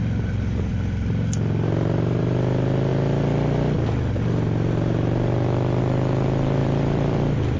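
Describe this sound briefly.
Harley-Davidson Ultra Classic Limited's Twin Cam 103 V-twin, heard from the bike itself.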